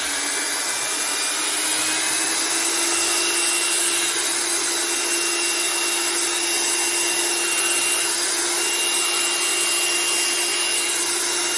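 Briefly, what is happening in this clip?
Electric hand mixer whipping egg whites in a stainless steel bowl for French meringue.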